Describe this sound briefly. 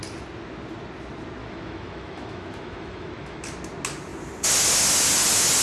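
Compressed-air paint spray gun triggered for a test spray.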